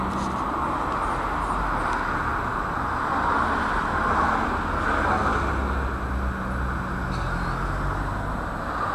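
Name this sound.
road traffic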